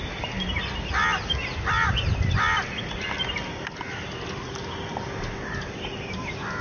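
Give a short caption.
Birds calling: a running twitter of short high chirps.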